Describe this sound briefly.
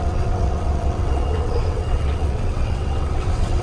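Cabin noise of a battery-electric low-floor city bus on the move: a steady low rumble of tyres and road.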